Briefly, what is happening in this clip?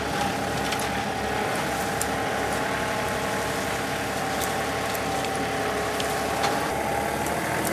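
John Deere compact tractor's diesel engine running steadily under load as it moves a grapple load of brush.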